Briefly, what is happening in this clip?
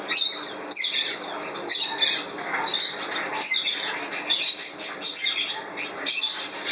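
Birds chirping and squawking without pause.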